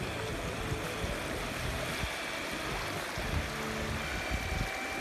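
Fast water rushing and churning white over and past a concrete edge: a steady rush. Faint held tones sit under it, changing pitch every second or so.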